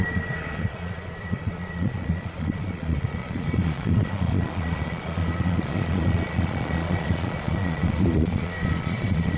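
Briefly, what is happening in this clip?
Bangkok Airways twin-engine jet airliner taxiing at low power: its engines give a steady high-pitched whine over an uneven low rumble.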